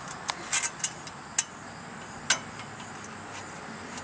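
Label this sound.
vent pipe brace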